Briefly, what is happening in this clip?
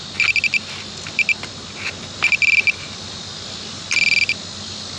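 Handheld metal-detecting pinpointer beeping in short bursts of rapid high chirps as it is pushed through a pile of dug soil, signalling a small iron square nail in the loose dirt.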